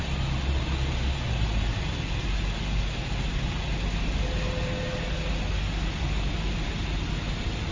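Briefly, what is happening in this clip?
Hardinge Cobra 42 CNC turning center running under power: a steady machine hum with an even hiss over it as the turret moves.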